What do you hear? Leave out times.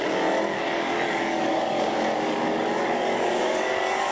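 Racing engines of dirt-track super trucks (pickup-bodied race trucks) running hard on the oval, their pitch rising and falling over and over as the trucks accelerate and back off, over a steady hiss of track noise.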